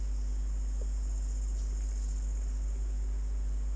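Steady low hum with a faint, even high-pitched hiss, unchanging throughout and with no other events: background noise of the recording between the instructor's remarks.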